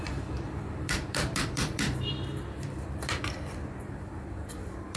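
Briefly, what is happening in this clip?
Sharp clicks of stiff board pieces from a craft kit being handled and fitted together. They come in two quick runs of about five clicks, with a few single clicks between and after.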